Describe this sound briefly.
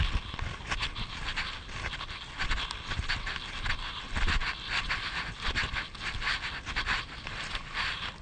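Steady panting in a fast, even rhythm, breath after breath, while snowshoeing.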